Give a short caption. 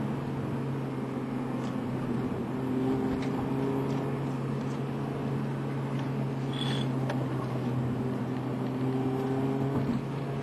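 Car engine and tyre noise heard from inside the cabin while driving steadily.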